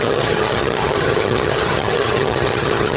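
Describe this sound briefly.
Steady background noise, an even hum and hiss.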